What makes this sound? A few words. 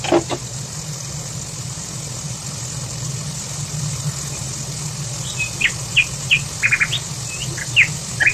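bird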